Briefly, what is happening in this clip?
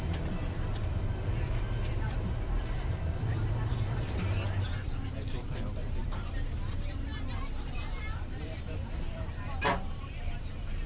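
Steady low rumble of engine and road noise inside a moving bus.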